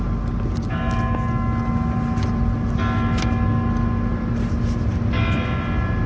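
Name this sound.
church bell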